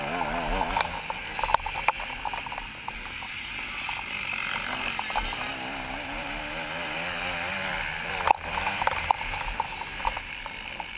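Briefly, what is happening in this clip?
Motocross bike engine heard onboard at race pace, running hard under throttle.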